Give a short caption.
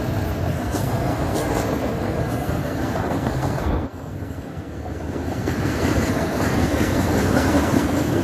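Freight cars of a passing manifest train (autoracks, a tank car, covered hoppers) rolling by at close range, their steel wheels running steadily on the rails.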